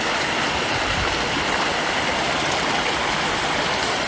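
Steady rush of running water, an even hiss with no splashes or breaks.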